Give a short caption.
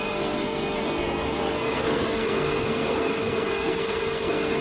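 A steady mechanical drone, a motor or engine running continuously at constant speed with an even hum of several fixed pitches.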